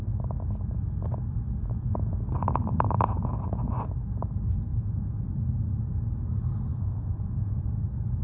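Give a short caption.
Steady low rumble of a car's engine and road noise inside the cabin, cruising at about 60 mph and 2,000 rpm, with scattered light clicks and rattles. The car is in limp mode with its engine management light on.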